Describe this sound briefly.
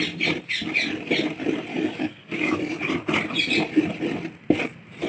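Flat wooden spatula stirring and scraping a thick, wet batter of flour and mashed moong dal in a pot.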